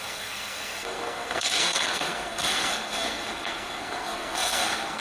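Thin pine strips clattering against each other and sliding on a workbench as a hand gathers them into a bundle. A sharp clatter about a second in is followed by lighter rattles and a click.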